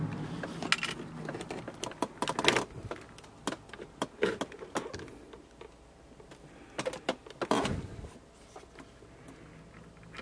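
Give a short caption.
Clicking and rattling of hard plastic trim and the shifter boot being handled and pried loose around a car's gear shifter console.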